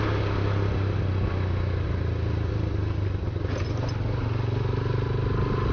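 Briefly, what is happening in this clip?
Motorcycle engine running steadily while being ridden, its pitch rising and falling a little with the throttle.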